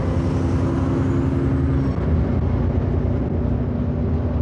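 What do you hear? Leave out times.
Interior sound of an Enviro400 double-decker bus under way: the engine drones steadily, its pitch stepping up or down several times, with occasional knocks and rattles.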